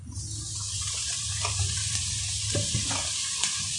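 Diced bell peppers hitting a frying pan of hot oil and onions, starting a sizzle suddenly just after the start that then holds steady. Short clicks and scrapes of utensils stirring in the pans sound over it.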